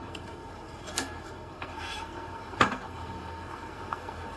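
Steel spatula clinking against a black enamelled kadai twice, the second clink louder, as a chakli is slid into hot oil that fries with a low, steady hiss.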